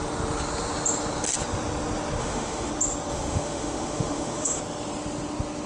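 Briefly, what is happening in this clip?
SMA Sunny Boy 5000US grid-tie inverter running near full output, about 4.25 kW of its 5 kW, with a steady hum made of several fixed tones.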